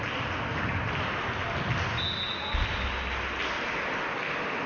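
Volleyball in a sports hall: the ball being hit and bouncing amid the chatter and calls of players and spectators, with a short, shrill referee's whistle about two seconds in.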